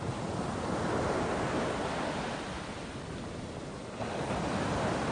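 Ocean surf washing steadily, with wind noise, growing a little louder about three and a half seconds in.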